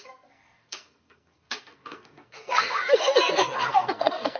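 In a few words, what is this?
children laughing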